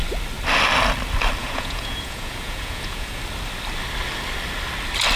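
Water splashing as a small schoolie striped bass is released by hand in shallow water. There is one splash about half a second in and a bigger one near the end as the fish kicks away.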